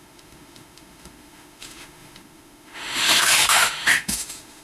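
Hot Wheels Extreme Shoxx toy truck, its suspension set a little tighter, running down the orange plastic track and through the plastic loop. This makes a rushing clatter for over a second about three seconds in, ending in a sharp knock, with a few faint clicks before it.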